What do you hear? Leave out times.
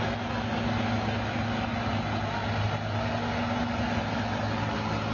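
Articulated log skidder's diesel engine running steadily as the machine crawls through a mud pit.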